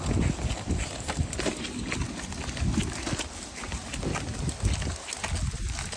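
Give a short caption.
Irregular clicking and rattling of a child's push-along tricycle rolling over a concrete footpath, mixed with footsteps, over low wind rumble on the microphone.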